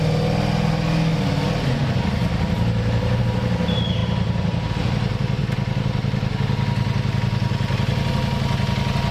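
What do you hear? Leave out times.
Ducati Diavel for Bentley's V4 engine running at a steady idle.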